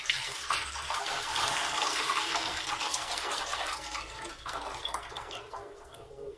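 Cloudy rinse water pouring and splashing out of a tilted enamel pot of precooked hominy into a sink, the kernels held back by a hand. The flow thins and dies away near the end as the pot drains.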